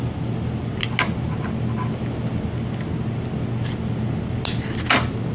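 A few sharp clicks of wiring connectors being handled and plugged in on a proton pack controller board, two about a second in and two more near the end, over a low steady hum.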